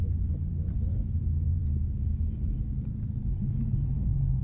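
Boat motor running steadily, a low even hum.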